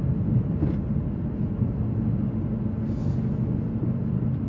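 Steady low noise of a car's engine and tyres on the road, heard from inside the cabin while driving.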